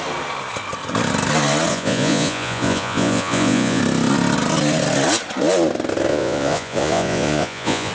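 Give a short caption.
Enduro dirt bike engines revving up and down over and over as riders work the throttle over rocky trail, pitch rising and dropping with each burst.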